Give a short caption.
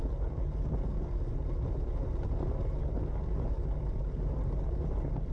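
Wind rushing over a bike-mounted GoPro's microphone as a fixed-gear track bike rides at speed, mixed with the rolling noise of the tyres on the wooden velodrome boards. The sound is steady and deep, with no letup.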